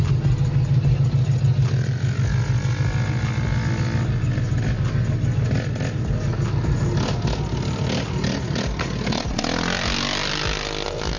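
A vehicle engine running loudly with a deep, rapidly pulsing rumble, which eases off in the second half.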